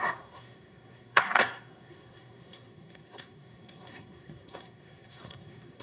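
Small wire hand whisk working milk into flour in a stainless steel mixing bowl. There is one loud metal clank about a second in, then light clinks of the whisk against the bowl about every two-thirds of a second.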